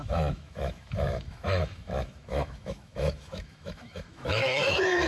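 Two horses meeting nose to nose: short low grunting nickers, about two a second, then a loud squeal about four and a half seconds in.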